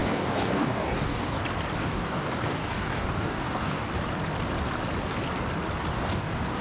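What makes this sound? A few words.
rapids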